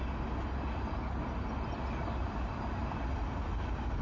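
Steady low rumble of approaching Class 37 diesel locomotives, still out of sight, with a faint hiss above it. A few faint short high chirps come through about three times.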